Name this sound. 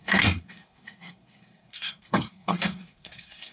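cordless drill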